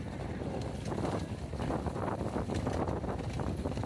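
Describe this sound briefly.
Yamaha XG250's single-cylinder engine running at low trail speed on a rough dirt track, under wind buffeting the microphone and frequent small knocks from the ride.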